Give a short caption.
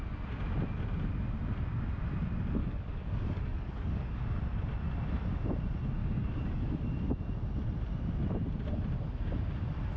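A car on the move: steady low road and tyre rumble mixed with wind noise buffeting the microphone.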